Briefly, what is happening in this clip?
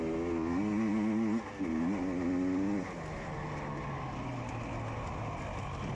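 Off-road dirt bike engine revving up and down with the throttle.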